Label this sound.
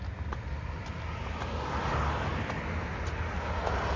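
traffic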